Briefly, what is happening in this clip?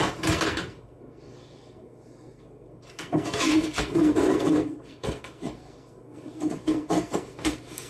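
Parts being handled inside a stainless-steel chicken plucker drum: irregular bouts of knocking, clatter and rustling, about six of them, over a faint low hum.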